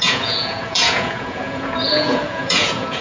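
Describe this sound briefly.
Metal spatula stirring vegetables in an aluminium wok, clinking and scraping against the pan in irregular strikes.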